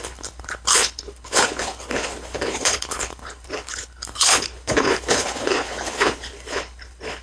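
A person chewing Herr's fire-roasted sweet corn chips: irregular crisp crunches, with a few louder ones standing out.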